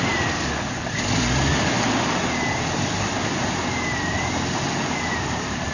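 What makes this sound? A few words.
jeep engine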